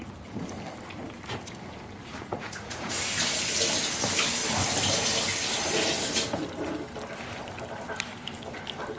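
Miniature pinscher puppies eating dry biscuits off a plate, with many small crunches and clicks. About two and a half seconds in, a loud, steady hiss starts abruptly and stops just as abruptly some three seconds later.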